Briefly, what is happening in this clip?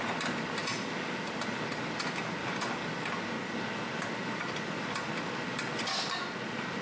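Irregular clicks and light metal taps of hand tools and bolts while a blower housing is bolted onto a small engine, over a steady background hum.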